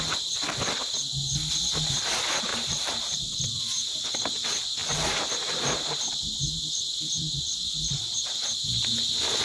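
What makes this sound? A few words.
insects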